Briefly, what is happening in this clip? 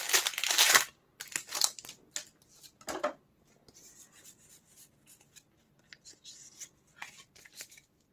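Foil Pokémon booster pack wrapper being torn open.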